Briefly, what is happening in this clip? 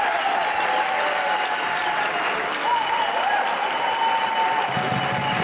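Audience applauding steadily, with a few voices calling out over the clapping.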